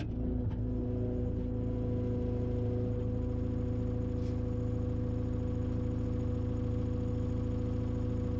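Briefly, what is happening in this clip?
John Deere 675B skid steer's diesel engine running at a steady, unchanging speed.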